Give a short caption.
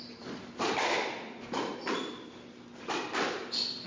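Squash rally.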